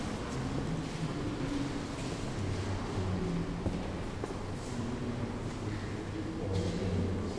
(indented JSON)
{
  "title": "Rijksmuseum De Weteringschans, Amsterdam, Nizozemsko - walking along the Masters",
  "date": "2015-02-28 13:20:00",
  "latitude": "52.36",
  "longitude": "4.89",
  "altitude": "12",
  "timezone": "Europe/Amsterdam"
}